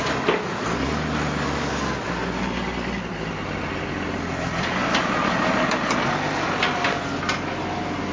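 Timberjack 450C skidder's diesel engine running, heard from inside the cab, while dragging poplar logs. A few sharp knocks sound over it, about half a second in and three times between six and seven and a half seconds.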